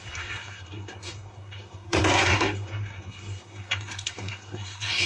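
Kitchenware handled at a sink: a sharp clatter about two seconds in, then a few lighter knocks and clicks, over a steady low hum.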